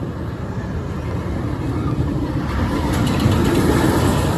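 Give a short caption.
RMC I-Box hybrid roller coaster train rumbling along its steel track on the wooden structure as it passes.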